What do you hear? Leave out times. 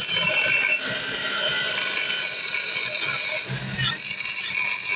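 Bench grinder's abrasive wheel grinding the edge of a hand-forged steel basula (adze) blade: a steady, high grinding whine with several high ringing tones.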